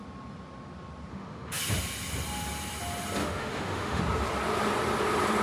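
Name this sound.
train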